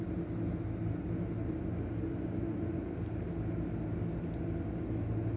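Steady low hum of an air-conditioner outdoor unit running, several low pitches held even throughout.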